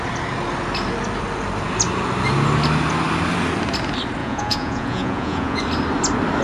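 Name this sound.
bird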